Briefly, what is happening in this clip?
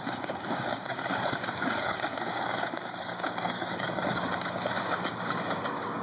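A horse moving through a shallow pond.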